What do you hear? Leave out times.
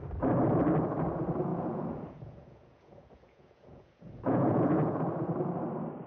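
Close thunder.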